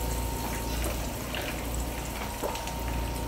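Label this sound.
frying food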